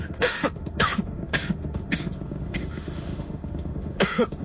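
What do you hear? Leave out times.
Two people coughing in repeated, irregular fits after inhaling cannabis smoke in a closed car cabin, over a steady low hum of the car.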